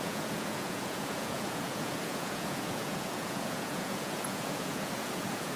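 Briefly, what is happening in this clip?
Steady rushing of a fast river's rapids over rocks.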